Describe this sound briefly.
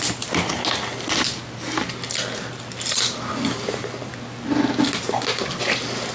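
Cooked lobster body being pulled and picked apart by hand: faint, scattered cracks and snaps of shell, with chewing in between.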